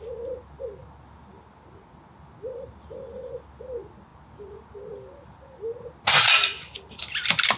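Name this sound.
air rifle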